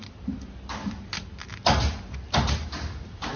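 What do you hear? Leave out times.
Small hammers striking U-shaped weed-barrier pins, driving them through the fabric sheet into the ground.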